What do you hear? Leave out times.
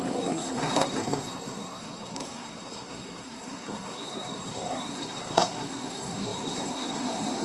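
Siemens Combino NF8 low-floor tram running on its rails: the electric drive whines in rising and falling glides over a steady rolling noise.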